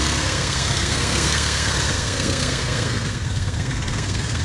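ATV engines running at low revs: a quad idling close by while a Yamaha Grizzly 660 quad, a single-cylinder four-stroke, drives slowly out of a mud pit and passes close.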